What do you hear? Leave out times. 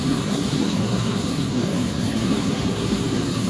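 Hydraulic scrap-iron baler's power unit running with a steady hum.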